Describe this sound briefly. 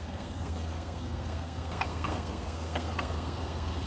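Small kiddie ride train rolling past on its narrow track: a steady low hum.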